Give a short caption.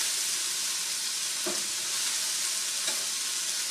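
Square sausage slices and chopped onion sizzling steadily in frying pans, with a dozen or so light clicks and knocks of a spatula against the pan as the sausages are moved and turned.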